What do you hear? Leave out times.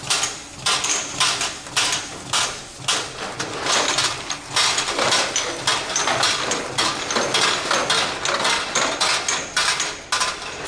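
Fully automatic horizontal labeling machine running: rapid, irregular clicking and clinking as small bottles roll and knock along its roller conveyor through the labeling belt.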